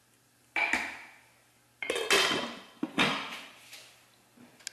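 Proctor Silex slow cooker: a wooden spoon knocks against the ceramic crock, and the glass lid is set down and clatters into place. There are a few separate knocks, each ringing briefly, then light clicks near the end.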